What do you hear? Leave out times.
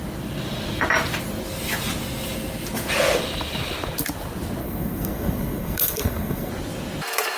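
A few light, sharp clicks and knocks from a small glass tumbler and a plastic container being handled on a stone countertop.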